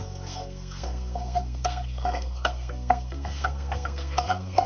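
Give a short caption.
Wooden spatula stirring and scraping shredded chicken frying in butter in a nonstick frying pan, with light sizzling and frequent clicks of the spatula against the pan.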